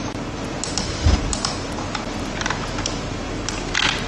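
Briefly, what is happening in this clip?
Scattered, irregular clicks of a computer keyboard and mouse.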